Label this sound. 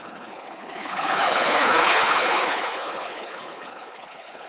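car engine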